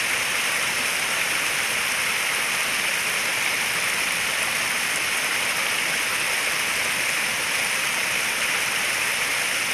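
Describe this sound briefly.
Running water in a koi pond, a steady even rush with no breaks, like water pouring or splashing in from a small fall or inlet.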